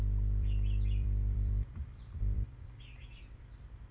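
Birds chirping in two short bursts over a steady low hum. The hum cuts out about two seconds in and comes back for a moment.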